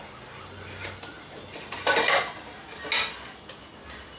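A few clinks and knocks of a steel mixer jar against a non-stick kadai as thick ground coconut masala is emptied into it: a small cluster about two seconds in, another knock about a second later, and a few light ticks.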